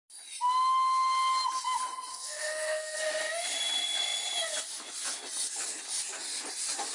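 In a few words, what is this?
steam locomotive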